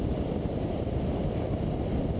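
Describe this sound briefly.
Loud, steady wind rumble on the microphone of a camera on a BMW R1200R being ridden at road speed, mixed with the motorcycle's running and road noise.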